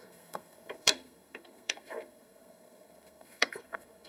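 A string of sharp, irregular metallic clicks and taps, the loudest about a second in and another cluster near the end: a small metal disc being handled and set onto the centre spindle of a Technics SL1200 MK2 turntable.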